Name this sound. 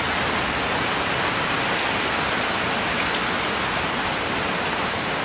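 rain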